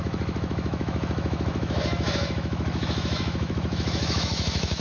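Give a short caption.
A large homemade circular sawmill running with a steady mechanical drone while its big blade rips lengthwise through a teak log. The cutting noise rises and falls as the log is pushed through, and there are a few sharp knocks.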